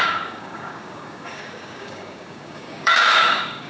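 Loaded barbell touching down on the floor twice between deadlift reps, about three seconds apart: each a metallic clank of the weight plates with a short ring, the second louder and longer.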